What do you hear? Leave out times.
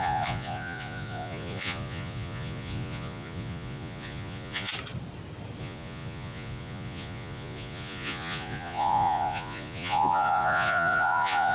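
Pruning shears snipping dragon fruit stems: a few sharp, separate clicks.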